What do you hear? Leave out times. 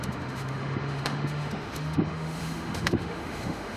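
Handling noise from someone climbing into a car's front passenger side: scattered clicks and knocks.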